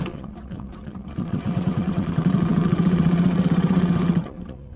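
JUKI LU-1510N-7 walking-foot industrial sewing machine stitching through thick layered fabric. It runs lighter for the first second or so, then hums steadily with a fast stitch rhythm, and stops about four and a half seconds in.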